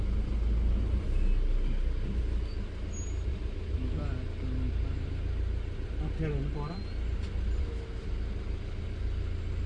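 Steady low rumble of a truck's engine and road noise heard inside the cab while driving, with a brief faint voice partway through.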